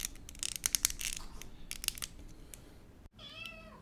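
Stiff plastic model-kit parts being pressed and worked by hand: a quick, irregular run of plastic clicks and creaks, from leg parts that fit very tightly. After a sudden cut to silence about three seconds in, a cat meows once, briefly, the call falling in pitch at the end.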